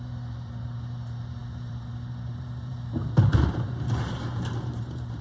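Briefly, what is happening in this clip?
Garbage truck's diesel engine idling with a steady low hum.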